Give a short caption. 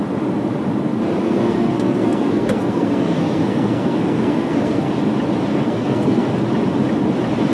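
Steady road and engine noise of a car travelling at highway speed, heard inside the cabin.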